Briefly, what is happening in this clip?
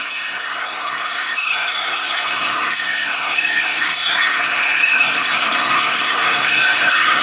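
Many large cowbells clanging together, worn by a herd of cows walking along a road.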